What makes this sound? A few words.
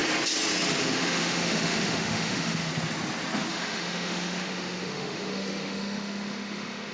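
truck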